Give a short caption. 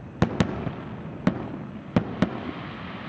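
Aerial fireworks shells bursting.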